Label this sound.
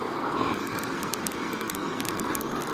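gas torch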